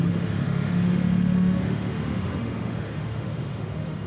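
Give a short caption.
Steady rumble of road traffic.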